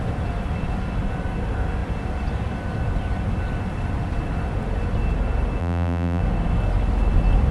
Tongxiao Township, Miaoli County - in the park
Traffic sound, The train runs through
Zoom H2n MS+XY +Spatial audio
Miaoli County, Taiwan, 24 March 2017, 11:53